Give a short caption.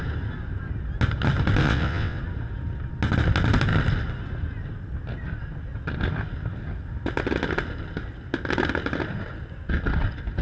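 Aerial fireworks shells bursting.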